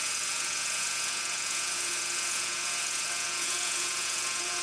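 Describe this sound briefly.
Steady hiss with a faint, wavering hum: the running noise of an old film soundtrack, starting abruptly with the film.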